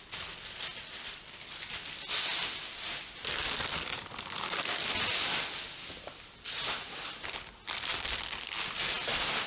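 Plastic grocery bags rustling and crinkling in irregular bursts as food packages are handled and packed into them.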